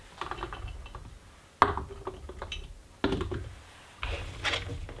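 Sharp knocks and light taps as chopped celery is scooped off a plastic cutting board and dropped through a plastic funnel into glass canning jars. There are four main knocks, each a second or so apart, with softer tapping between them.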